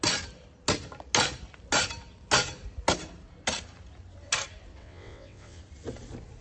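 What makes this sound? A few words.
digging tool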